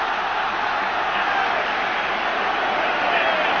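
Stadium crowd cheering a goal, a steady roar of many voices.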